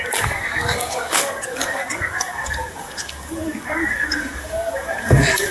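Handling noise from a handheld camera being carried while walking: a few scattered sharp clicks and a low knock near the end, under faint voices.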